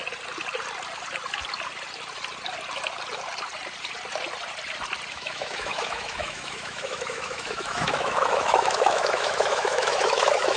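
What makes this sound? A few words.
stream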